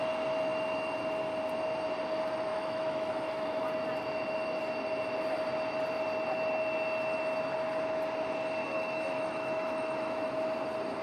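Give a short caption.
Boeing 747-400 freighter's four turbofan engines at takeoff thrust during the takeoff roll.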